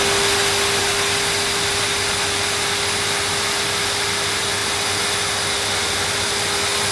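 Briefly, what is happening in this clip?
Numatic Henry HWD370 wet and dry vacuum cleaner switched on.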